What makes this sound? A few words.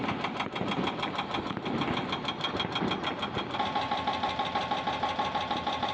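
engine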